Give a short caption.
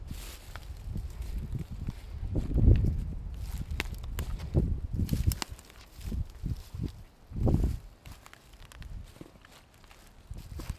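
Footsteps crunching through dry grass and dead twigs on a scrubby woodland floor.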